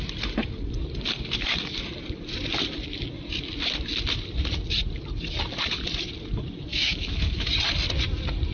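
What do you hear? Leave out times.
Irregular crackling and rustling clicks of a nylon mesh net bag being handled and tugged around a caught rohu fish, over a low steady rumble.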